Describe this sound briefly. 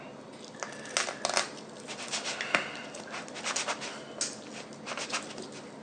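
Irregular clinks, taps and scrapes of kitchen utensils against a pan and plates while a freshly baked pizza is moved around and portioned.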